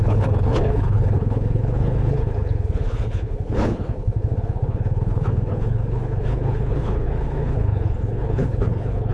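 Yamaha FZ25's single-cylinder engine running at low speed on a rough, rocky dirt trail, with scattered knocks and rattles from the bike, and one sharp knock about three and a half seconds in.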